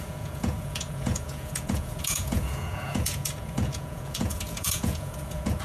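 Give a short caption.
Metal clicking and clinking of a hand wrench on the camshaft cap bolts and the loosened caps of a Yamaha R1 cylinder head, with a few sharp, louder clinks scattered through.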